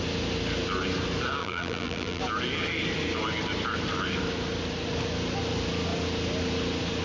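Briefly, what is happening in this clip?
Honda-powered IndyCar running flat out at qualifying speed.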